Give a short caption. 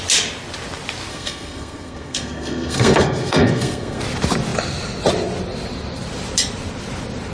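A sheet-metal air-vent grille being worked loose with a coin and pulled off the wall: a single click.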